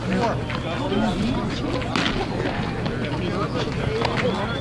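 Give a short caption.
Players' voices chattering at a baseball field, with several sharp knocks of a baseball being thrown and caught in leather gloves.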